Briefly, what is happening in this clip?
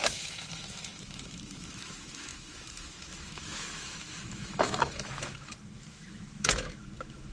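Spirit stove burning under a crêpe pan in gusty wind, with low wind rumble on the microphone; the flame sounds as if the spirit is running low. A few sharp knocks cut through.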